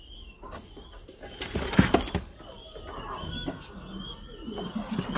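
Fancy pigeons cooing low in their box. About one and a half seconds in there is a loud burst of scuffling and knocking.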